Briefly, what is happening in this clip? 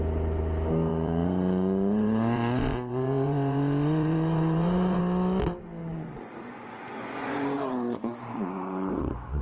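BMW E93 M3's 4.0-litre V8 accelerating hard through a full headers-back aftermarket exhaust.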